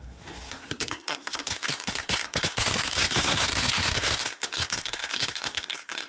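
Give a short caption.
Lit ground firework spraying sparks and crackling.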